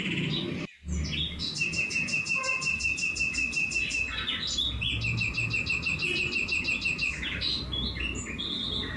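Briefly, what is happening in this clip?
Several small birds chirping and singing, with many overlapping short calls and rapid trills, over faint low background noise.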